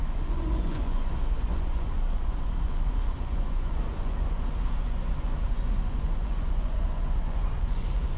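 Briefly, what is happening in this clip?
Big truck rig running, a steady low engine rumble, with a few short hisses of air.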